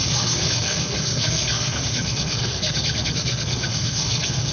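Eggs frying with a steady hiss in a hot wok, a steel ladle scraping and pushing them around the pan as they are scrambled, over a steady low rumble.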